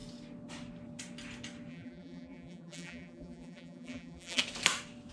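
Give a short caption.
Steel rods and tools being handled on a steel workbench and a vise-mounted rod bender: scattered metal clanks and clinks, with a few louder clangs, over a steady low hum.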